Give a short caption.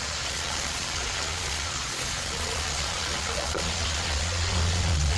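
Kitchen cooking sounds.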